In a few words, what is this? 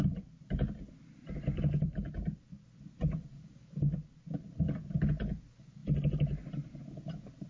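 computer keyboard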